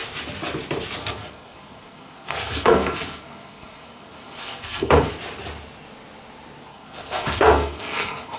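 Chinchilla rolling in bath dust in a plastic tub: four bouts of rustling and scuffing, each about a second long, the later three each with a sharp thump at its loudest point.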